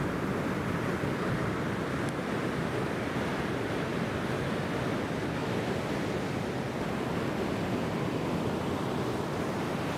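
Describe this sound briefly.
Ocean surf.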